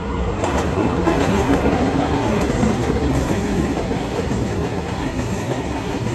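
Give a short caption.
Train wheels passing over rail joints.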